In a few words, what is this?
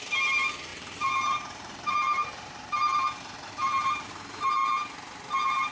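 reversing alarm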